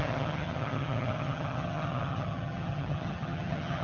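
Steady crowd noise from a large football stadium crowd, an even wash of sound with no single voice standing out.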